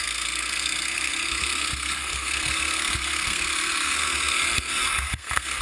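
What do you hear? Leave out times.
Onboard sound of a go-kart engine running under load, its pitch rising and falling as the kart speeds up and slows through the corners. Wind noise on the camera and frequent short knocks run throughout.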